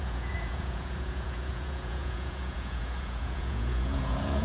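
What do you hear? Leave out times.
Road traffic.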